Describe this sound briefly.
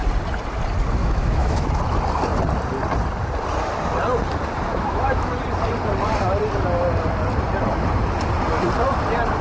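Wind on the microphone and water rushing along the hull of a sailing yacht under way, a steady low rumble, with indistinct voices talking underneath.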